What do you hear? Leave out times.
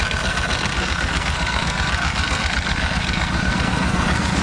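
Engine-driven puffed corn snack extruder running steadily while it pushes out snack rings: a fast, even low pulsing from its engine with a steady high whine over it.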